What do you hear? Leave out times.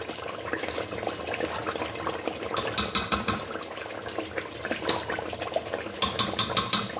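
Metal spoon scraping and stirring in a pot of frying tomato sauce, in three short bursts of quick strokes, over a steady bubbling and sizzling.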